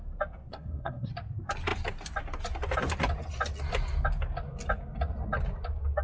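Inside a DAF XF truck cab turning at a junction: the turn-signal indicator ticks steadily, about three clicks a second, over the low run of the diesel engine.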